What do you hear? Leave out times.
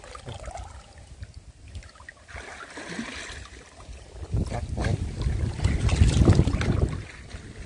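River water splashing and sloshing as a hand net is lifted, drained and worked through the water by someone wading chest-deep.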